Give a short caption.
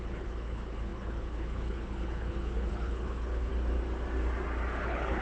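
Street traffic: a steady rumble of cars on the road.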